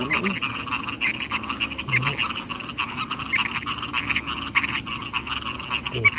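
A chorus of many frogs calling together, a steady chatter of rapid pulsing calls.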